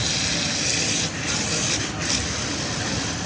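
A firefighting spray hissing steadily, with two short breaks near the middle, directed at a vehicle fire.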